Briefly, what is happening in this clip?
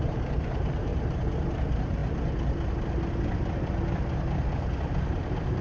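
Diesel engine of a 352 Peterbilt cabover idling steadily, growing weaker as the listener walks away from it, over the drone of a truck-stop lot.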